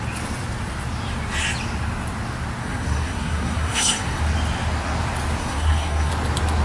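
Two short, harsh bird calls, about one and a half and three and a half seconds in, with a few faint clicks later over a low steady hum.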